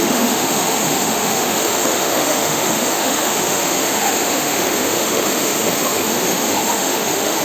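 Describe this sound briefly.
Steady rushing of a stream cascading over rocks at a small waterfall, close by.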